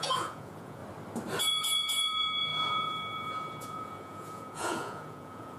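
A bell chimes once about one and a half seconds in and rings on, fading away over about four seconds. It is the round timer's bell, signalling the end of a round.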